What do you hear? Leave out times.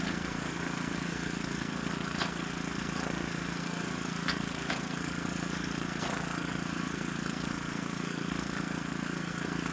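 A hydraulic excavator's diesel engine runs steadily under load while it loads demolition debris into a dump truck.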